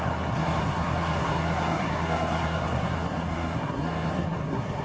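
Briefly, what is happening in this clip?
Heavy farm machine engine running steadily, with a steady whine above the engine note.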